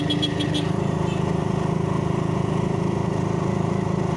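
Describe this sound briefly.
Small motorcycle engine of a moving tricycle running steadily at cruising speed, with road noise.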